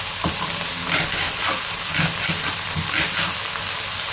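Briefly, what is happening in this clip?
Diced red onion sizzling in a frying pan as the pan heats up: a steady hiss that grows louder.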